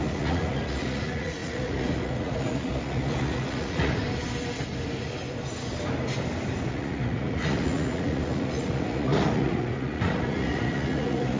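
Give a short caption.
Freight train's flatcars and autorack cars rolling past close by: a steady rumble of steel wheels on rail with a thin, high wheel squeal and occasional clicks as wheels cross rail joints.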